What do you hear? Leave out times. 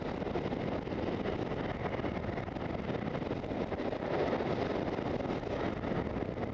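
Wind rushing over the microphone of a head-mounted camera while skiing downhill at speed, mixed with the steady hiss of skis sliding over packed snow.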